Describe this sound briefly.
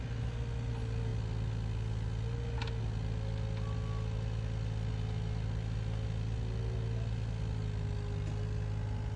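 Diesel engine of a compact loader running at a steady speed.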